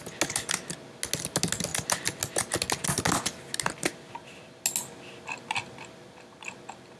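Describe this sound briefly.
Typing on a computer keyboard.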